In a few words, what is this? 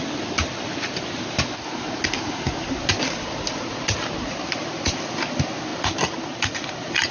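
knocking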